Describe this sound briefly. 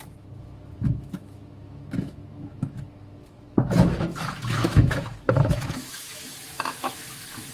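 Kitchen tap water running into a plastic bowl of raw chicken pieces in a stainless steel sink, with clatter and knocks of the chicken and bowl being handled.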